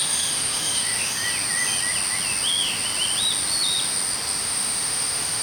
Early morning, Birds singing
Zoom H2n MS+XY
Nantou County, Puli Township, 桃米巷11-3號, 17 September 2015